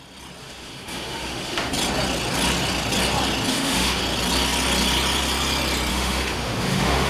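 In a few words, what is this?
engine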